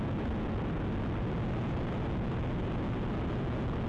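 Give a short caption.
An RC model plane's motor and propeller heard through its onboard camera's microphone in flight: a loud, clipped, steady rush of propeller and wind noise with a faint hum that wavers in pitch as the throttle changes.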